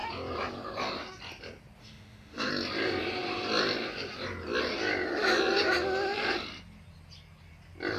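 Pigs squealing in long loud stretches, broken by two short pauses, about one and a half seconds in and again about six and a half seconds in.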